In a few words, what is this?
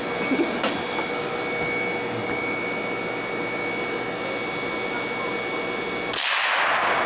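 gunshot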